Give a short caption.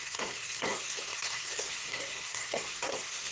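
Sliced carrots, red bell pepper and onion sizzling in oil in a nonstick frying pan, stirred with a wooden spatula that scrapes and knocks against the pan at irregular moments.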